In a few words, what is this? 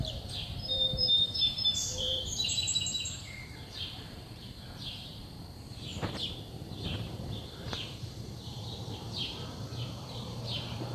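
airplane, birds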